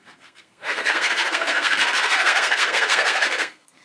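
A woodworking hand tool dressing the sawn edge of a plywood shelf board: one continuous scraping stroke of about three seconds, starting about a second in.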